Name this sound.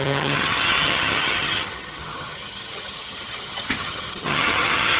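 steam locomotive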